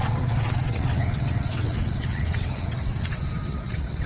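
Insects chirring in a steady, unbroken high-pitched drone, with a low hum that fades out within about the first second.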